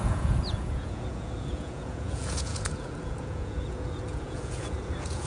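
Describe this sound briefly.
Outdoor ambience: a low rumble of wind on the microphone.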